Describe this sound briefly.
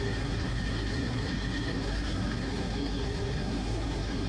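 Helicopter in flight heard from inside the cabin: loud, steady engine and rotor drone, with a constant low hum and fainter steady higher whines.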